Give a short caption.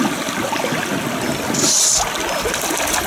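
Shallow river running over stones, a steady rushing.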